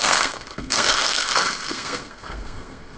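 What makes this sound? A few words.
pack wrapper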